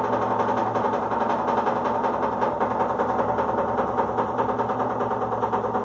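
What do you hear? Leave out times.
A machine running steadily.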